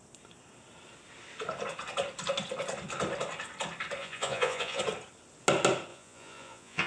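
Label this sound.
clinking objects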